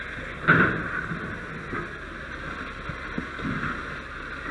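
Fire hose nozzle spraying water onto the smouldering, burnt remains of a shed, a steady rushing hiss, with one sharp knock about half a second in.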